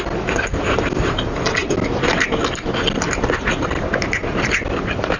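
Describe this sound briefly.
Close-miked eating sounds: a person chewing and biting mouthfuls of chicken curry and rice eaten by hand, a dense run of small wet clicks and crunches.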